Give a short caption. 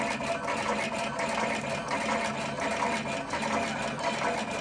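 Automatic electric wire cutting and stripping machine running.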